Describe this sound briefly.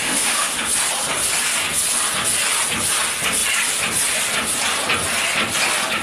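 Fully pneumatic stencil cleaner running: a steady hiss of compressed air and spraying cleaning liquid inside its stainless-steel cabinet.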